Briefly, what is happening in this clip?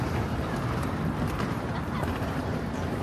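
Busy city street ambience: a steady wash of traffic and crowd noise, with a few faint clicks.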